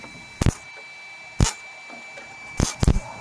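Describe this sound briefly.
Electric arc welder tack-welding a stainless steel mixing bowl onto a steel dashboard.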